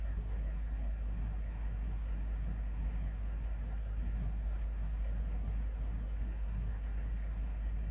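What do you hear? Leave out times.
Tugboat's diesel engine running steadily with a deep, even drone, heard from the tug's own deck as it works under load, towing a container ship off the berth on a line.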